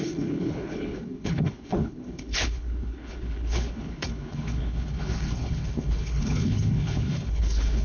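Masking tape being pulled off its roll and pressed around the toe of a cricket bat by hand: a few short sharp rips and knocks in the first half, the loudest about one and a half seconds in, then a low steady rubbing rumble as the tape is smoothed down.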